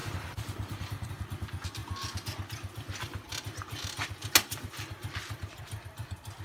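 Small motorbike engine running slowly in an even, fast putter as the bike rolls in and idles. One sharp click comes a little past the middle.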